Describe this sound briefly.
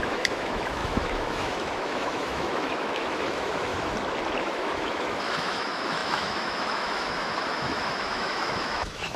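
Steady rush of flowing river current.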